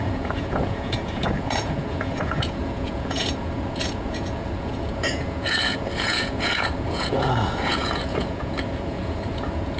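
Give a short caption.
Scattered clinks, knocks and scrapes of steel tubing and welding gear being handled and positioned.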